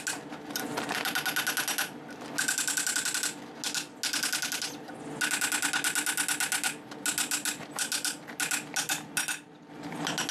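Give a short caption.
Carbon air arc gouging rod cutting into a seized steel nut: a loud, harsh crackle from the arc and the air blast, in short bursts with brief breaks, opening a groove to free the nut.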